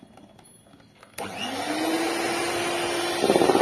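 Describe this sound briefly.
Electric hand mixer beating cake batter in a steel bowl.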